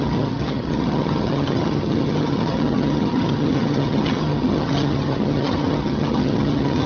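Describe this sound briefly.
Cabin noise inside an Airbus A380 taxiing on the ground. It is a steady rumble and hum from its Rolls-Royce Trent 900 engines and airframe, with a faint constant whine and a few light knocks from the wheels over the taxiway.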